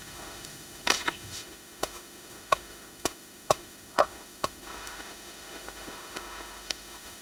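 A large kitchen knife chopping on a thick wooden chopping board: a brief scrape about half a second in, then six sharp knife strikes about half a second apart, the fifth the loudest.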